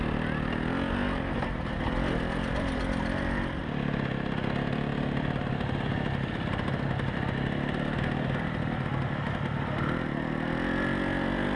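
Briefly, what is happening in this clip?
Vintage engines running steadily and loudly, their pitch shifting a little over time, with crowd voices mixed in.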